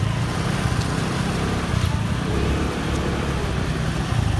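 Motor scooter engines running at low speed, a steady low rumble.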